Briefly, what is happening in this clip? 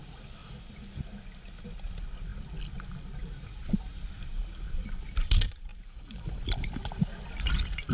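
Scuba diver breathing through a regulator underwater.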